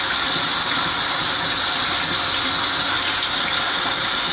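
Tap water running steadily into a sink, the stream splashing over hands holding a wet makeup sponge and a round solid soap cleanser.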